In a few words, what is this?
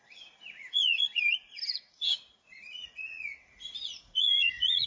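magpie-robin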